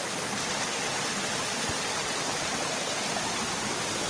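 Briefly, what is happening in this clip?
Steady, loud rush of a fast-flowing river right beside the microphone.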